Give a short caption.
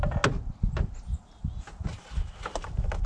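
Scattered clicks, knocks and plastic rattles from hands working in the engine bay of a Jeep Grand Cherokee, pulling off the oil filler cap and the plastic V6 engine cover.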